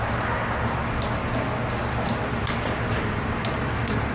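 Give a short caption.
Light, scattered metal clicks and ticks of a hand driver turning and seating a small bolt in a motorcycle steering damper's clamp mount, over a steady low hum.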